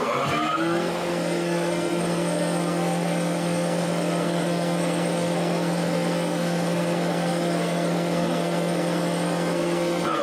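Tormach 1100MX CNC mill spindle spinning up with a rising whine, running steadily while a chamfer tool cuts the edge of the part under a spray of flood coolant, then winding down with a falling whine near the end.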